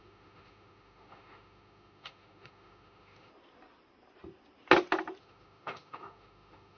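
A few light clicks, then a quick cluster of sharp knocks about four and a half seconds in and two more about a second later.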